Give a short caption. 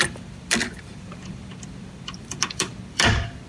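Scattered light clicks and taps of a cable and its plastic connector being handled against a computer motherboard.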